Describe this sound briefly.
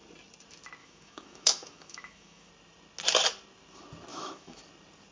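Nikon D3100 DSLR being tested after a flash repair: a sharp click as the pop-up flash springs up.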